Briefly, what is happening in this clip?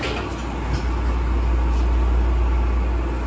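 Inside a Sotetsu 9000 series commuter train car standing at a station: a steady low hum.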